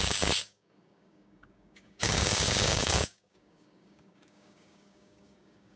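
MIG welder arc crackling in two short bursts, about a second each, as the welder lays welds on a stainless steel exhaust manifold pipe.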